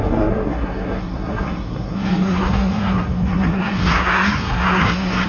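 Polaris RZR 900 side-by-side's twin-cylinder engine running at a steady cruise, its drone holding one pitch from about one and a half seconds in, with wind rushing over the microphone and gusting louder a little past the middle.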